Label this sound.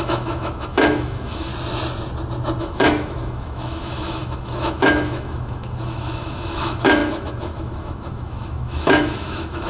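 creak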